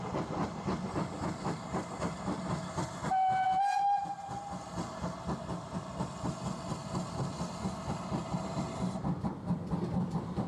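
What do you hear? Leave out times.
Steam locomotive getting a train under way, its chuffing exhaust beats quickening and growing louder as it approaches, over a steady steam hiss.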